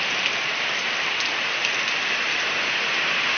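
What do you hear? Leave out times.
Heavy rain falling steadily, a dense even hiss.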